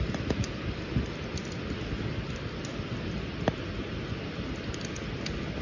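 Small wood fire crackling faintly: scattered soft clicks and pops, with one sharper pop a little past halfway.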